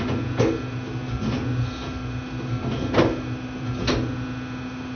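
Toyota MR2 Spyder's sequential manual transmission (SMT) running its self-test during a TCU relearn: a steady hum with four sharp clicks from the shift actuator.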